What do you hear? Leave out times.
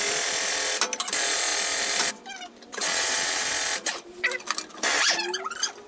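Hammer blows on a rusted rear brake drum of a 1987 VW Vanagon that is seized on its hub. Metal clanging comes in rapid, nearly continuous runs, broken by short pauses.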